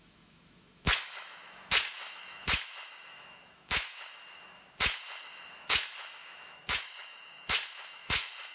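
Ruger 10/22 semi-automatic .22 LR rifle fired nine times at an uneven pace of about one shot a second. Each sharp crack is followed by a short ringing tail.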